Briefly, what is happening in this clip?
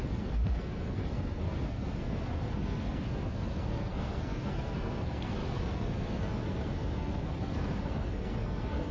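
Steady road and wind rush of a car driving.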